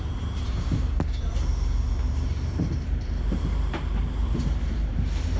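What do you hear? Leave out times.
Bus engine idling with a steady low rumble, heard from inside the top deck.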